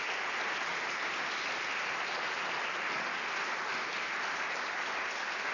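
An audience applauding, a steady clapping of many hands throughout.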